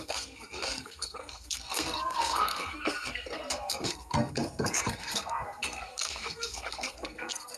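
Wet chewing and mouth smacks of people eating rice and chicken curry by hand, with fingers squishing and mixing rice on plates. It comes as a run of small clicks, with one sharper smack about four seconds in.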